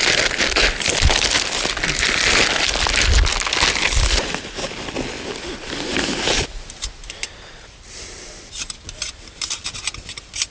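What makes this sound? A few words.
tarp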